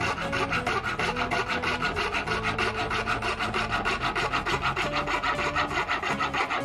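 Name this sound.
hand saw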